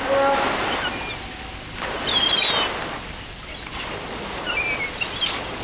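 Waterside ambience: a steady wash of water with a few short bird calls.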